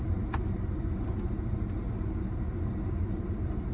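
Steady low rumble of an idling car, heard inside the cabin, with a faint click about half a second in.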